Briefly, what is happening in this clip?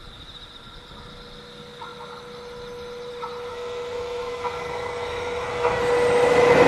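JR Freight EF210 electric locomotive hauling a container freight train, approaching and growing steadily louder with a steady tone.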